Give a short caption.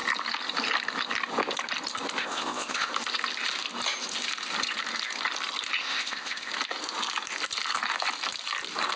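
Close-miked crunching and chewing of sauce-glazed fried chicken: a dense, steady run of crackles from the crisp coating.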